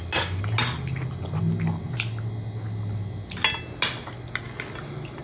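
Ceramic dishes clinking and knocking as a bowl and plate are handled at the table: a series of sharp clinks, loudest near the start and again about four seconds in.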